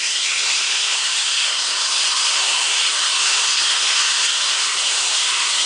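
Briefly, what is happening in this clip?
Electric drill spinning a wire cup brush against a rusty motorcycle exhaust pipe to strip the rust: a steady high whine with a scratchy hiss.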